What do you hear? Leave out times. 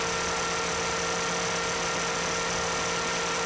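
Align T-REX 500 ESP electric RC helicopter in flight, heard from a camera mounted on it: a loud, steady whine from the electric motor and gears over the rush of the rotor blades. A lower hum drops out and returns a few times.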